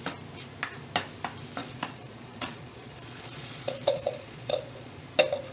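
Steel spoon stirring and scraping a frying onion-spice masala in a stainless steel kadai, with a string of sharp clinks of metal on metal over a light sizzle. Ground tomatoes are being added to the pan.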